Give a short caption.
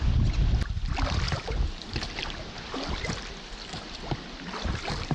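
Water lapping and splashing in small irregular bursts against the hull of an inflatable rubber dinghy.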